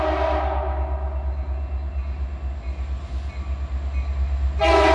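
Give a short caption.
Air horn of a CN diesel freight locomotive sounding a chord.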